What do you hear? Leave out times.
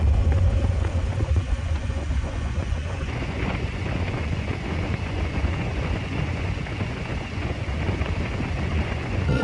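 Wind rushing over the microphone with the motorcycle's engine and tyres at highway speed. The sound changes abruptly several times as short clips follow one another.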